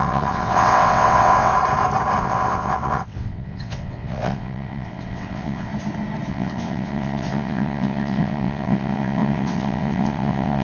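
Single-serve pod coffee maker brewing, a steady pump and hiss that cuts off abruptly about three seconds in as the brew cycle ends. After that it is quieter, with a few faint clicks as the mug is handled at the machine.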